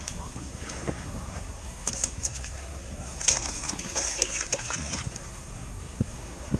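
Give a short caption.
Shallow bay water lapping and sloshing around a wading angler, heard from just above the surface, with a steady low wind rumble on the microphone. Scattered small splashes and drips crackle through it.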